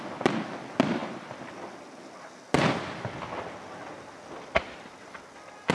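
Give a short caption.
Aerial fireworks display.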